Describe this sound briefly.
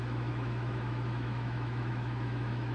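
A steady low mechanical hum with a faint even hiss over it.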